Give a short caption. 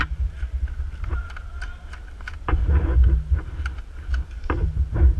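Airsoft gun firing single shots.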